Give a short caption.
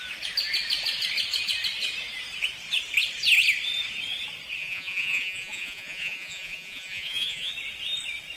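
Birds chirping and twittering continuously.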